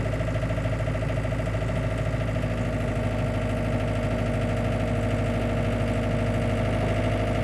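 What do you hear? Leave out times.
Compact excavator's diesel engine running steadily while the machine lifts a heavy steel frame.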